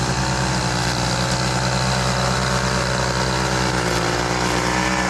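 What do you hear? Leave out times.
Small gasoline engines running steadily: a handheld string trimmer cutting grass, with a stand-on mower's engine alongside.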